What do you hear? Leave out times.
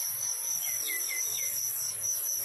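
Steady, high-pitched insect chorus of crickets or cicadas.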